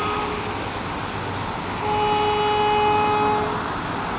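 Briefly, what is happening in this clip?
Horn of an approaching Stadler GTW diesel light-rail train sounding a series of steady blasts. The last group goes long, long, short, long, the standard grade-crossing signal.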